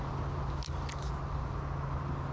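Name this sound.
ambient rumble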